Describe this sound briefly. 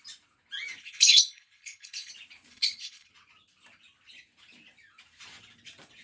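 Cockatiel chirping.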